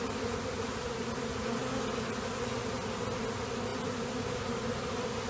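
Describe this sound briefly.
A swarm of honeybees buzzing in a steady, continuous hum as they cluster on a hive box and walk inside. A few faint, high, short chirps come through now and then.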